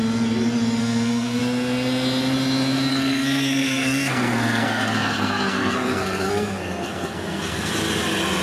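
Engines of six-wheel 6x6 ATVs drag racing at full throttle, a loud steady engine note. About halfway through the sound changes to a lower engine note that falls in pitch.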